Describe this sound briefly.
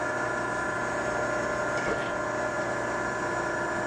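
Okamoto ACC-1224DX hydraulic surface grinder running with its hydraulics and spindle on and the table traversing: a steady machine whine made of several held tones.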